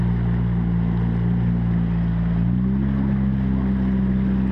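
Outboard motor running steadily as it drives a small boat along a river, with water and wind rushing past; the engine note rises slightly about three seconds in.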